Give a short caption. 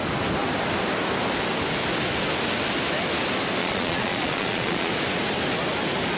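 A mountain river rushing over rocks and rapids.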